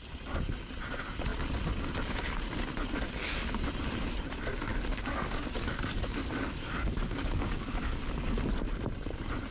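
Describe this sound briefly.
Mountain bike rolling over a rough dirt trail: tyres running over the ground and the bike clattering and knocking over bumps, with steady wind rumble on the microphone.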